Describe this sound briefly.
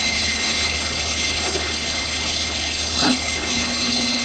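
Small CNC milling machine cutting: a steady spindle and stepper-motor whine with a constant high tone, broken by several short, louder bursts as the cutter moves through the work.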